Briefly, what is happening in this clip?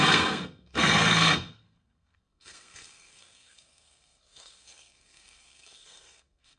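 A hand countersink scrapes the edge of a hole in the cast metal of a drill stand, in light, evenly repeated strokes.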